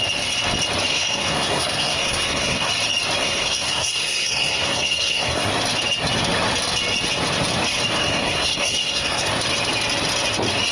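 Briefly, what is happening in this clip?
Univerco carrot harvester with its crowning system running through a carrot row at about 5 miles an hour: a steady, loud mechanical clatter and rumble, with a high whine that comes and goes.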